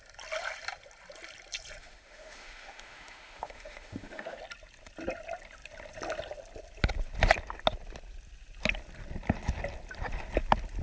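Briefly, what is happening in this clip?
Muffled underwater sound heard through a GoPro's waterproof housing: water sloshing and bubbles gurgling.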